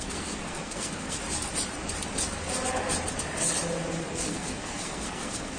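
Pen writing on paper: faint, quick, irregular scratching strokes as words are written out.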